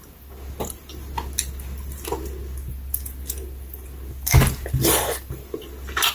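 Close-miked chewing of grilled octopus: wet mouth clicks and smacks, with a louder burst of chewing about four and a half seconds in.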